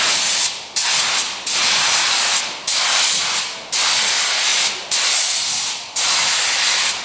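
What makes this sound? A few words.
spray gun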